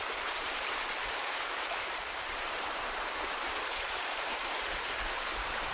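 Ocean waves washing onto a beach: a steady rush of surf that swells and eases slightly every couple of seconds.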